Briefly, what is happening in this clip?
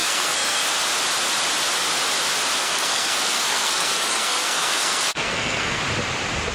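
Two-tier waterfall, about 30 m high, pouring into its plunge pool: a steady, loud rush of falling water.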